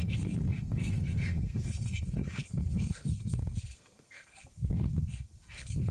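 Harsh, honking bird calls repeated over a loud low rumble that drops away for about a second, three and a half seconds in.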